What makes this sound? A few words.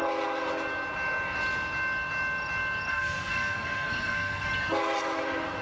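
train horn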